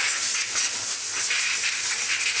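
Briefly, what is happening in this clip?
Compressed-air blow gun blasting a freshly machined stainless part clean.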